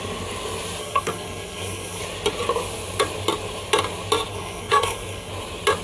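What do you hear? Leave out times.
A metal spoon stirring and scraping in a metal pot, knocking against its sides again and again, over the steady sizzle of sliced onions, tomatoes and green chillies frying in oil.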